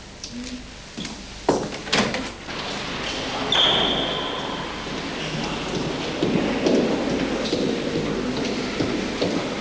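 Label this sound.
footsteps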